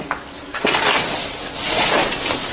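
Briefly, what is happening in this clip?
Irregular footsteps scuffing and crunching on a gritty concrete floor.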